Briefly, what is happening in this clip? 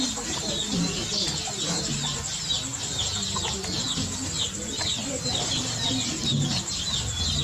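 Many birds chirping continuously in short high calls, over low rustling and a few sharp clicks.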